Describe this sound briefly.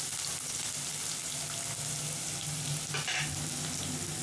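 Chopped garlic and ginger frying in hot oil in a pan, a steady sizzling hiss that eases slightly, with scattered sharp pops and crackles.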